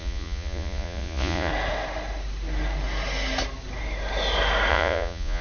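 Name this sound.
breathing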